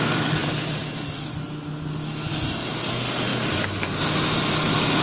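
Countertop blender motor running steadily, blending a thick cocoa cream; its level dips about one and a half seconds in and builds back up.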